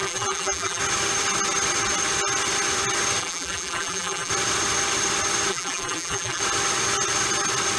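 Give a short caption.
Pratt & Whitney Canada PT6A-28 turboprop engines running on the ground with their cowlings off: a steady turbine whine over a rushing noise.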